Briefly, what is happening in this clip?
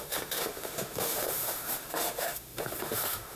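Camera box packaging being handled and unpacked by hand: a quiet, irregular string of light taps, clicks and rustles of cardboard, paper and plastic.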